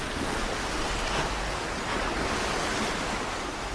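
Surf washing and breaking against the rocks, with wind blowing on the microphone.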